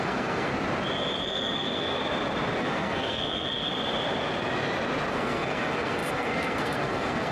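Steady, dense outdoor hubbub of a busy terminal forecourt, with two long high-pitched beeps of about a second each, a second or so apart.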